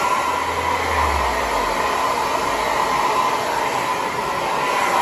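Hand-held hair dryer running steadily: a constant rush of air with a steady whine, blowing on hair.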